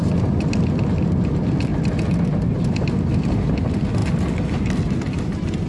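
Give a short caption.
Cabin noise of an AirAsia Airbus A320 on its landing roll after touchdown: a steady low rumble with light clicks and rattles, easing off slightly as the jet slows.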